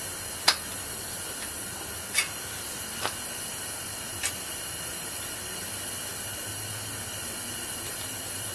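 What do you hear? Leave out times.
Steady hiss from a portable gas radiant heater burning, with scattered light clicks and taps from hands working at the snowblower.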